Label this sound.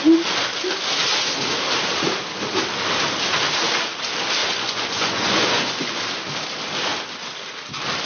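plastic wrap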